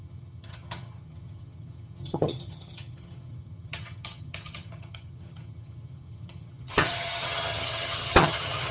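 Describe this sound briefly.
Cordless drill-driver driving in the screws of a power brush's bottom plate.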